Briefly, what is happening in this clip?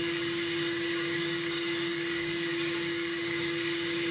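Abrasive blast gun in a sandblasting cabinet blasting a cleaver blade: a loud, steady hiss of compressed air and grit.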